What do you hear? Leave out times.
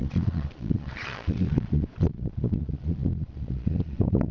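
Wind buffeting the camera microphone in uneven gusts.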